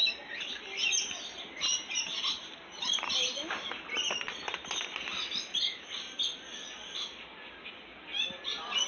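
Rainbow lorikeets chattering in short, high squawks and chirps while feeding on nectar, with a quick run of sharp clicks about four and a half seconds in.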